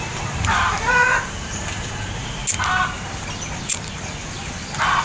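A few faint, short animal calls in the background, and two sharp clicks about two and a half and three and a half seconds in, louder than anything else.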